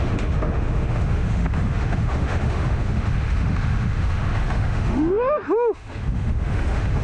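Wind buffeting a helmet-mounted microphone over an enduro motorcycle riding a dirt trail: a dense, steady low rumble. About four and a half seconds in, the rider gives a short high whoop that rises and falls twice.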